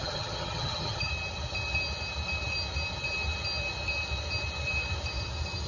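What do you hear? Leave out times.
Miniature steam locomotive pulling its train slowly away.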